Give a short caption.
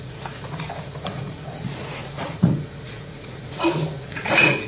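Metal clinks and knocks as a steel strip is clamped in a bench vise.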